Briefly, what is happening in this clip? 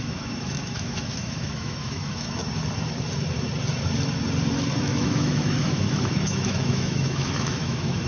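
Steady low outdoor rumble with two faint, steady high tones above it.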